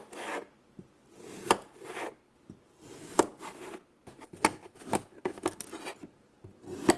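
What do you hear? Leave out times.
Kinetic sand being worked by hand and tool.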